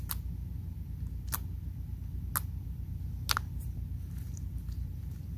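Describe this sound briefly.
Hands tapping and handling things on a hard floor close to the microphone: about seven scattered sharp clicks and taps.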